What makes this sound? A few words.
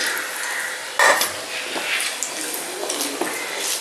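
dishes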